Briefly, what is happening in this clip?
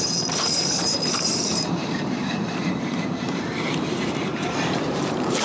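Spinning reel being cranked.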